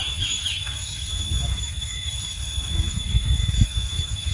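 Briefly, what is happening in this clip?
Outdoor riverside ambience: a steady high-pitched insect drone.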